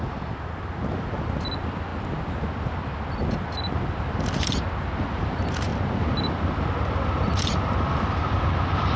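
Amtrak P42 diesel locomotive approaching at the head of a passenger train, its engine rumble growing steadily louder. A few short sharp clicks come around the middle, and the locomotive's horn starts sounding just at the end.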